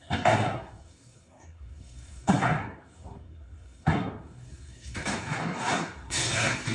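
A series of separate knocks and clatters, a second or two apart, each dying away quickly, with a longer, noisier clatter near the end: household objects being handled.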